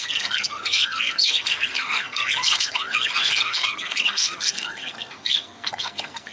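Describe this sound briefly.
A flock of budgerigars chattering: many short chirps and squawks overlapping without a break.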